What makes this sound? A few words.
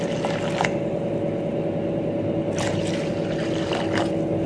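pouring water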